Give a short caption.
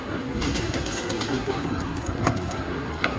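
Rear-loading garbage truck running at the curb: a steady engine hum under loud mechanical noise, with a few sharp metallic clanks and knocks from the bin lifter.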